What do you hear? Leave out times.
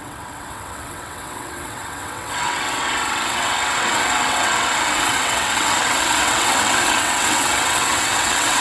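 Drill press boring a hole through a small wooden block.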